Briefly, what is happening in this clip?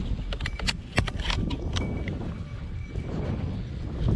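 Footsteps crunching through dry brush and leaf litter, with scattered clicks and knocks from gear and the shotgun being handled close to the microphone.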